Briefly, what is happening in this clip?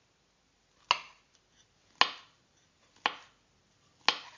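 A knife slicing a peeled banana on a wooden cutting board.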